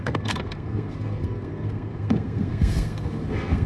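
A few small clicks and knocks as a hand works a car's accelerator pedal assembly loose from its floor mount, with a brief hiss of rustling about three seconds in, over a steady low hum.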